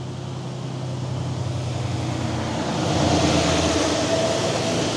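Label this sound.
truck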